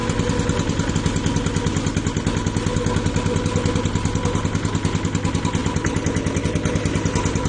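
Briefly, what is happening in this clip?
Boat engine running steadily with a fast, even chugging pulse as the restored riverboat moves under way on a test run.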